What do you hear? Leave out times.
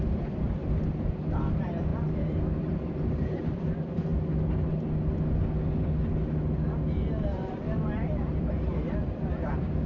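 Steady drone of a coach bus's engine and road noise, heard from inside the passenger cabin while the bus drives along, with faint voices over it.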